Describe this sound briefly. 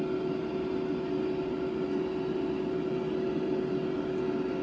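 Steady hum of a kitchen appliance's electric fan, holding one constant pitch over a hiss.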